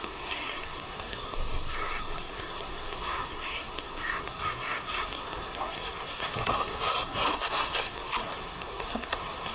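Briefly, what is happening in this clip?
Touch-tone telephone keypad dialing a number.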